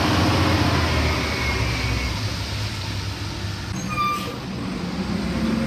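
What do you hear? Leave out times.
Automated side-loading garbage truck working carts at the curb.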